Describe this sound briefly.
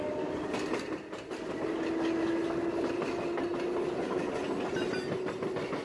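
CBTU Série 900 electric multiple unit running along the line, its wheels clacking over the rail joints under a steady rumble.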